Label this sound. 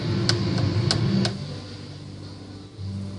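clicks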